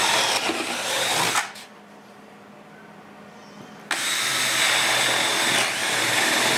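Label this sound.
drill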